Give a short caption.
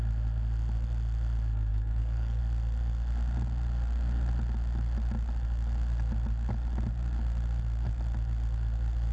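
Yamaha Grizzly ATV engine running under way through mud, a loud, steady drone.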